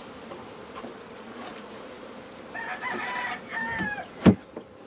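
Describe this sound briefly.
Honey bees buzzing around an opened hive.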